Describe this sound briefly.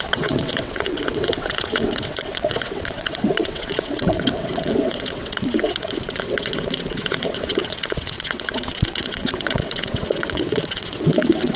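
Underwater reef ambience: a continuous dense crackle of tiny clicks, typical of snapping shrimp, over a low watery murmur.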